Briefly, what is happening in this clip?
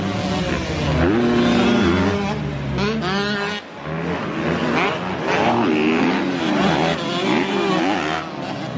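Several small motocross dirt bikes racing, their engines revving up and down through the gears and overlapping.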